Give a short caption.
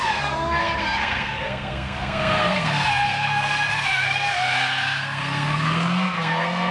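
Drift car's engine revving hard, its pitch swinging up and down as the car slides sideways.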